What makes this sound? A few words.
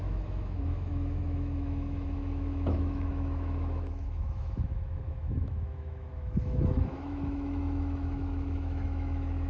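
garbage truck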